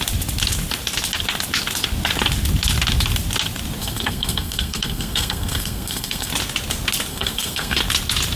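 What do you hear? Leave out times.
Wooden upright piano burning, its fire crackling and popping in quick irregular snaps over a steady low rumble.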